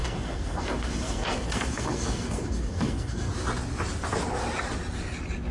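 Soft footsteps and rustling handling noise from a handheld camera carried by someone walking down a corridor, with a few sharper knocks over a low room hum.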